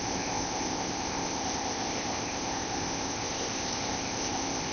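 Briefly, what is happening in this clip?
Steady hum and water noise of aquarium pumps and circulating water.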